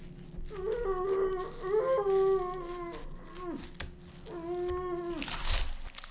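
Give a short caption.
A man's muffled whimpering cries through a hand clamped over his mouth.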